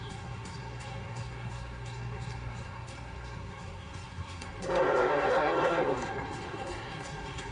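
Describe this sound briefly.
Approaching locomotive's horn sounding the grade-crossing signal: long, long, short, long, the last blast sinking slightly in pitch as it trails off. A steady low rumble runs underneath.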